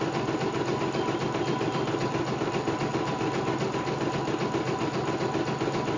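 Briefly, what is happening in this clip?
CNY E900 computerized embroidery machine stitching a design: the needle runs at a fast, even rate over a steady motor hum, without a break.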